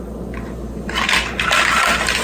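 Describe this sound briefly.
A straw stirring iced coffee in a clear plastic cold cup.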